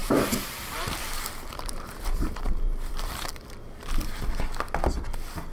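Foil wrappers of Upper Deck hockey card packs crinkling and tearing as packs are ripped open, mostly in the first second or so, followed by scattered light knocks of packs and boxes handled on a table.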